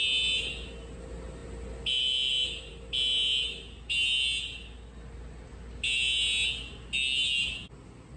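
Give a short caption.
Simplex TrueAlert fire alarm horns sounding the temporal-three evacuation signal: three short, loud horn blasts.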